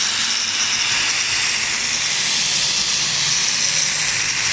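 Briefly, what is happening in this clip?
Scattered metal clicks and knocks as a flap disc is fitted to a DeWalt angle grinder and the tool is handled.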